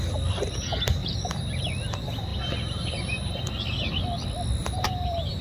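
Outdoor rural ambience: scattered short bird chirps over a steady high whine and a low steady rumble, with a couple of sharp clicks. About five seconds in, a longer call holds its pitch and then falls.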